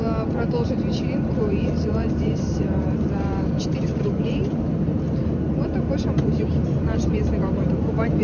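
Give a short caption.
Steady low drone of a jet airliner's engines heard from inside the passenger cabin, with passengers' voices faintly in the background.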